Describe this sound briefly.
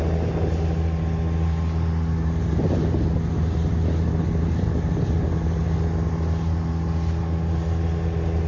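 A small boat's outboard motor runs at a steady speed under the rush of water and wind.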